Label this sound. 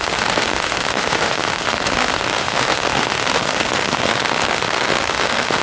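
rain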